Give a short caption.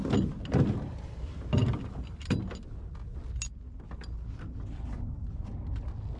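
Clunks, knocks and scrapes of gear and the paddle being handled in a small boat.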